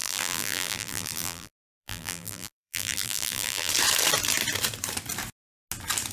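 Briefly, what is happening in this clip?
A foil trading-card pack wrapper crinkling and tearing as hands open it and crumple it, in several rustling spells with short gaps between.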